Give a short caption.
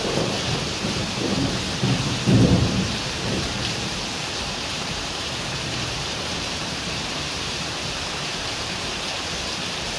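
Steady rain hissing during a thunderstorm.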